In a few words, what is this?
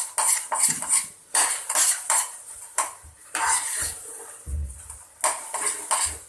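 spatula on pan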